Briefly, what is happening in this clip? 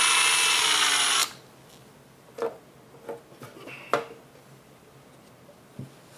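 Cordless drill spinning a cotton swab loaded with metal polish in a carburetor's brass needle seat. Two runs.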